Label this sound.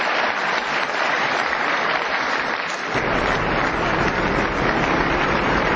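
applause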